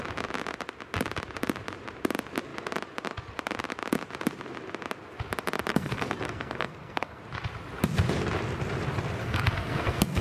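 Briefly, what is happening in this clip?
Fireworks display: a dense, continuous barrage of bangs and crackling from aerial shells and low-level fireworks.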